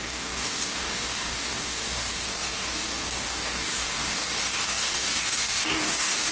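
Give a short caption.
Carrot sticks sizzling in oil in a nonstick frying pan.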